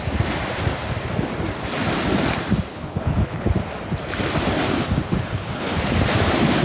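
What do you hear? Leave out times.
Small waves breaking and washing up on a sandy beach.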